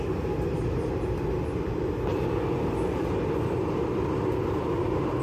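Steady rumble of a Hong Kong MTR metro train running, heard from inside the carriage.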